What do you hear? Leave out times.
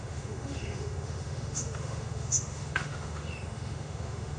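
Small birds giving scattered short chirps.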